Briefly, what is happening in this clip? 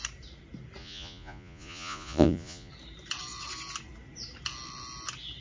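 Soldering-iron tips sizzling in short repeated bursts as they melt solder joints on a circuit board.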